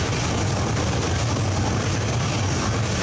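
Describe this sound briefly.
Long container freight train passing close by.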